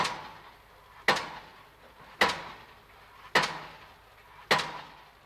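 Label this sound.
knocks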